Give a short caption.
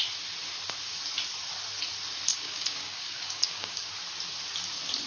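Samosas deep-frying in hot oil: a steady sizzle with frequent small crackles and pops.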